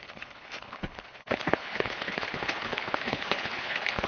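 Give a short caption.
Steady rain, a dense patter of drops.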